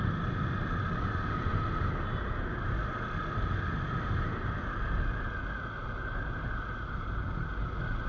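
Motorcycle riding along a road: the engine running steadily under continuous wind and road rush on the microphone.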